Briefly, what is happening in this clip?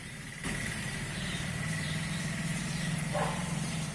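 An engine running steadily.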